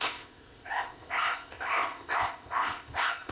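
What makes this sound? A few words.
stamp cleaner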